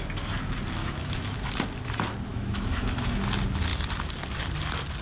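A parcel being opened by hand: a few sharp clicks and snaps of packaging, with scattered rustling, over a steady low background rumble.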